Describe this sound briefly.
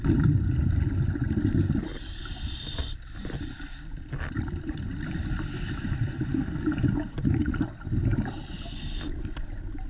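Underwater sound of a diver cleaning a boat's hull: a steady low rumble and swish of water.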